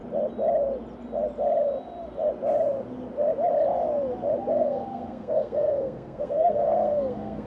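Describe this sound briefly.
Spotted dove cooing over and over, one short phrase of low coos after another with brief pauses between.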